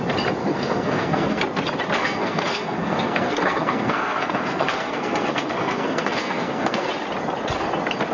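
Narrow-gauge freight wagons rolling past close by, their wheels clattering and knocking over the rail joints, easing off slightly near the end as the last wagon goes by.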